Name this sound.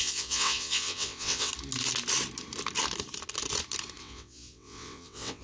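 foil wrapper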